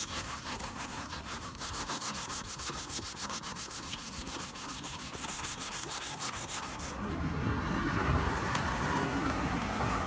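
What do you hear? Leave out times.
Wet scrubbing and rubbing on a moped's painted plastic body panels with a mesh-headed cleaner bottle.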